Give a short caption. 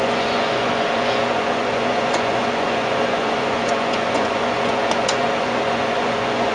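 Steady whir and hum of a vacuum-tube Tektronix 549 oscilloscope's cooling fan and power supply, with a handful of short, light clicks scattered through it.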